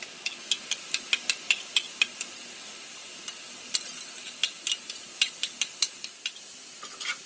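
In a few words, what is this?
deep frying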